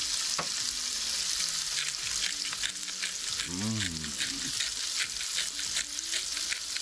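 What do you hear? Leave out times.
Sliced green bell peppers sizzling in grease in an electric skillet, a steady frying hiss with many small crackling ticks.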